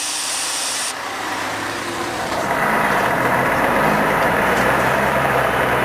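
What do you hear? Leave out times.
Scania CN113CLL city bus heard from inside the cabin.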